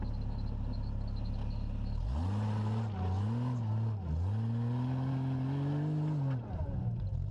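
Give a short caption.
Rock crawler buggy's engine running steadily.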